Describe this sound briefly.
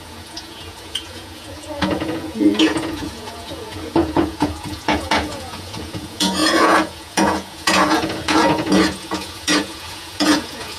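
Metal spatula scraping and stirring sliced onions and cashews frying in oil in a metal kadhai, over a steady sizzle. The onions are being browned.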